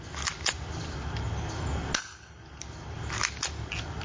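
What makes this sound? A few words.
airsoft pistol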